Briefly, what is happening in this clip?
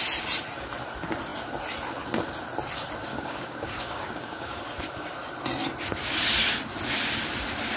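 Metal spoon knocking and scraping against a pot as grits are stirred into boiling water, with a few sharp clinks, over a steady hiss from the pot.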